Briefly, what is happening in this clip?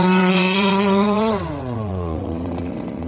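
Small two-stroke engine of a gas-powered RC car revving in bursts, its pitch climbing to a steady full-throttle note and falling back.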